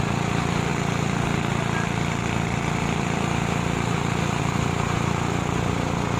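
Heavy surf breaking on a sandy beach: a loud, steady, deep rushing of waves with no letup.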